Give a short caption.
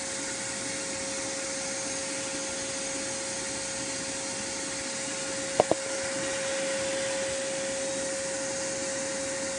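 Bee vacuum running steadily, its motor giving an even rushing hiss with a constant whine as it draws a bee swarm up a long PVC pipe.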